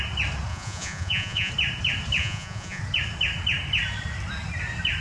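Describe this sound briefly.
Birds calling.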